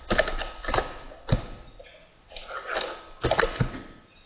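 Computer keyboard typing: quick runs of keystrokes with short pauses between them, stopping about a second before the end.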